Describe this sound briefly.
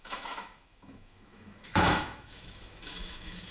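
Stainless-steel saucepan on a gas hob: a few faint knocks.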